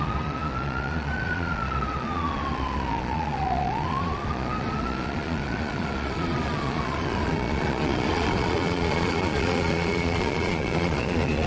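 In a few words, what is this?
siren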